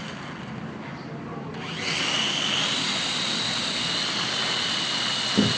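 Small quadcopter drone's electric motors and propellers spinning with a steady high whine and hiss. The whine cuts out at the start and spins back up about two seconds in.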